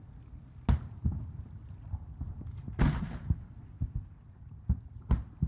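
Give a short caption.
Aerial firework shells bursting in a run of sharp booms.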